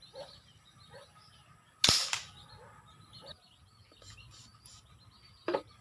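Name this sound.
toy gun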